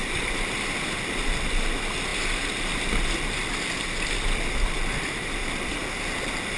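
Rushing, churning river water of a rapid around an inflatable catamaran's pontoons as it runs through the whitewater.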